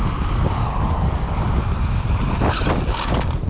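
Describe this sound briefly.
Wind buffeting the microphone: a steady, loud low rumble.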